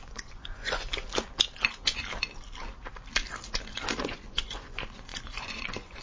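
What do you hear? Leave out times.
Close-miked cracking and crunching of cooked lobster shells being pulled apart by hand, with biting and chewing of the meat, in irregular crackles.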